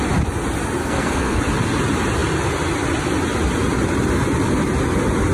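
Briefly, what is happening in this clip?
Sea surf breaking and washing up a sandy beach, under steady wind rumbling on the microphone.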